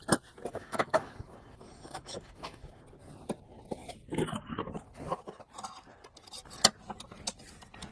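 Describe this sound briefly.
Scattered light clicks, knocks and scrapes of hands working on a riding mower's seat and plastic body panel.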